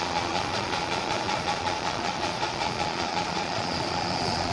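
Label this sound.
bus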